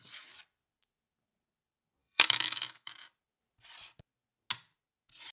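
Small hard objects clattering: several short bursts of clicks and rattles, the loudest and busiest about two seconds in.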